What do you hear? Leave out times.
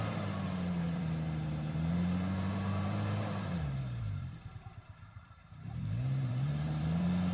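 Maruti Suzuki Gypsy's four-cylinder petrol engine revving up and down over and over under load as the 4x4 crawls off-road through tall grass and soft ground.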